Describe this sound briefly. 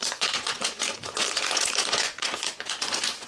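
A plastic soft-bait package crinkling and crackling as it is opened by hand and the baits are pulled out: a dense, irregular run of sharp crackles.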